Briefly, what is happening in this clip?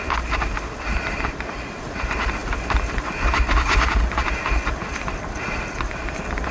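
Bicycle ridden fast over a rough, leaf-strewn dirt trail: tyres rolling and crackling over the ground and the bike rattling over bumps with irregular clicks, under a constant low rumble.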